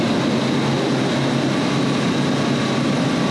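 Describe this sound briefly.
Steady drone of refrigeration machinery running in a grocery store compressor room, a low hum under an even noise.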